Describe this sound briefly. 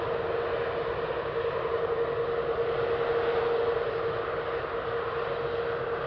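Rolls-Royce Trent 7000 high-bypass turbofans of an Airbus A330-900neo running.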